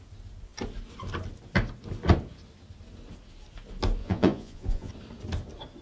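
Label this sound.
brass tube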